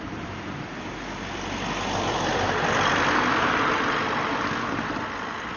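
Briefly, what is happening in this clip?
A car passes close by and drives away across the level crossing.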